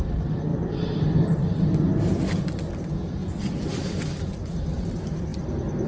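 Footsteps crunching on dry leaf litter, a few crackles between about two and four seconds in, over a steady low rumble on the phone microphone.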